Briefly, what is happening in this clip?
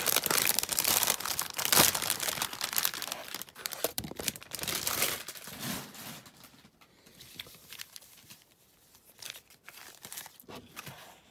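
Plastic wrapper of a trading-card multipack being torn and peeled off its cardboard backing.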